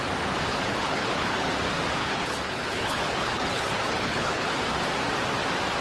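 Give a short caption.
Steady, even rushing noise with no change in level.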